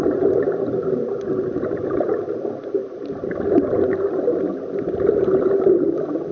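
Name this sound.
scuba bubbles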